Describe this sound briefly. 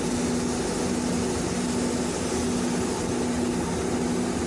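Gravity-feed paint spray gun hissing steadily as compressed air atomises paint onto the car's bodywork, over a steady low hum.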